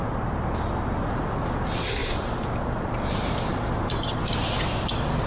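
Small metal hinge pieces and a marking tool handled on a workbench: several light clicks in the second half. About halfway through there is a short breathy hiss. A steady low hum runs underneath.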